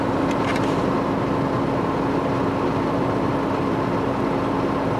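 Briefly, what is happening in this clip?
Chevrolet Niva running, a steady engine hum with one constant low tone.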